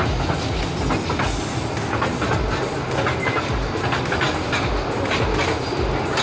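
Small joy-ride train running on its track: a steady rumble with repeated clicks and knocks of the wheels over the rails.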